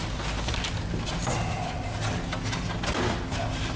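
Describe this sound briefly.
Handling sounds as gloved hands press a Depron foam sheet onto a wing frame: scattered small ticks and rustles, with two sharper clicks.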